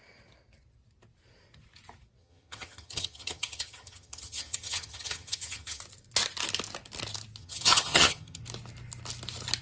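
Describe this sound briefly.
Foil trading-card pack being torn open and crinkled by hand.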